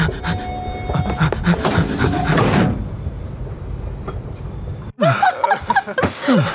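Metro platform rumble with a burst of hissing around one and a half seconds in, then, after a sudden cut about four and a half seconds in, several people laughing inside the train.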